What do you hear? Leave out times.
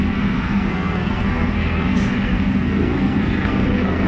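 Helicopter hovering at a distance: a steady low drone of its rotor and engine with a faint regular pulsing.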